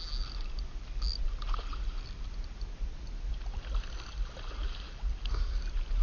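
Wind buffeting the microphone in a steady low rumble, over light splashing of a hooked carp thrashing at the surface as it is netted, with a short sharp click about a second in.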